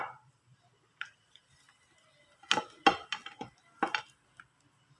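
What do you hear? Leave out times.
Plastic Acer laptop charger brick and its coiled cords being handled and set against a hard tabletop.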